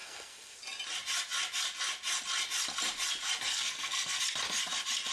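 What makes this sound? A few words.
hacksaw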